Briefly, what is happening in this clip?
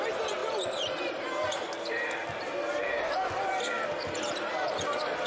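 Basketball being dribbled on a hardwood court, with short sneaker squeaks from players cutting, over steady arena crowd noise and voices.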